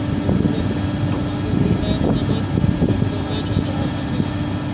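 Caterpillar 329D L excavator's diesel engine and hydraulics running steadily while the boom and its hydraulic crusher attachment are moved, with a continuous steady hum and a few light clicks.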